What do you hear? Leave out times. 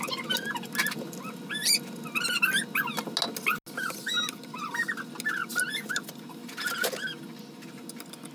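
Small plastic and metal parts being handled and fitted into an RC excavator body: scattered clicks, taps and light rattles.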